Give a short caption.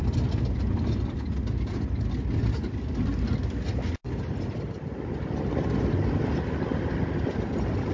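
Vehicle engine and road noise heard from inside the cab while driving on a rough dirt road, a steady low engine drone with frequent small rattles and knocks.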